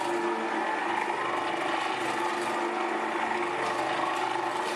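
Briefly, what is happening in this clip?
Jacketed cooking pot's mixer running steadily: the geared agitator motor hums while the stirring paddles churn and scrape sliced food around the stainless steel pot, a constant hum under a dense rustling noise.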